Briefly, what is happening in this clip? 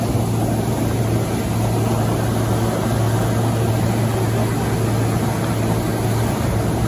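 Alaska 500 fishing boat's engine running hard at speed, a steady low drone, with rushing water and wind noise over it.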